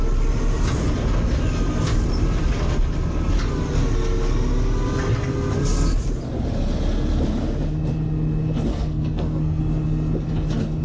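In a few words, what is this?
garbage truck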